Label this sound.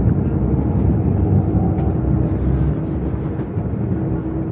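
bus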